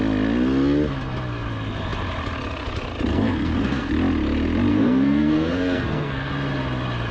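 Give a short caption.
Two-stroke single-cylinder engine of a KTM 300 XC-W TPI dirt bike under way, revving up and down again and again with the throttle.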